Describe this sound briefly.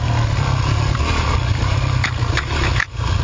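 Dirt bike engine running and revving as it is ridden fast over a rough, muddy trail, heard through a camera mounted on the bike or rider, with heavy low rumble and many knocks and rattles from the bumps. There are two brief sharp dropouts.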